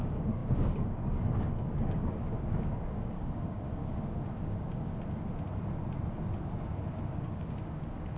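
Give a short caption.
Inside a city bus at highway speed: a steady run of diesel engine and tyre noise.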